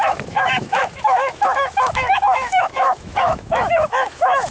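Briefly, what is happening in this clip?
Beagles baying almost without a break as they run a rabbit on its scent, several voices overlapping.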